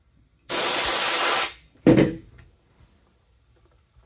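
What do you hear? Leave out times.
Compressed-air glue spray gun spraying adhesive in bursts of steady hiss.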